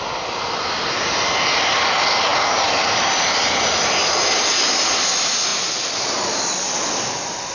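Airbus A320 jet engines on final approach with the gear down, passing low overhead: a steady jet whine over rushing engine noise that swells about one and a half seconds in and falls away near the end.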